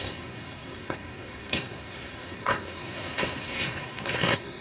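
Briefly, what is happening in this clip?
Chess pieces being set back up on a board by hand: separate clicks and knocks as pieces are put down.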